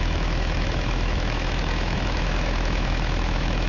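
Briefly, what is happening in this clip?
1961 Massey Ferguson 35's 2.3-litre four-cylinder diesel engine running steadily while the tractor pulls a two-furrow mounted plough through the soil.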